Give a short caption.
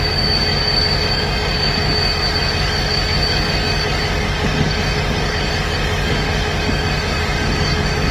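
BNSF diesel-electric freight locomotives running as their consist moves along the track. A steady deep engine rumble carries a constant high whine over it.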